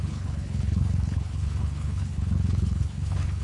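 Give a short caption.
Domestic cat purring steadily, the low rhythmic purr of a mother cat nursing her kittens while having her head scratched.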